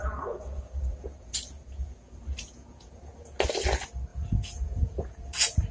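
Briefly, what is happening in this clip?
A person slurping spicy ramen broth straight from a plastic bowl: four short slurps.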